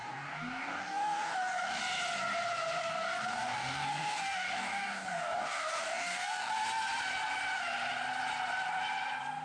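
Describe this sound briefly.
Cars drifting through a corner on a race track: tyres squealing in long, wavering screeches while the engines rev up and down. Several cars slide past.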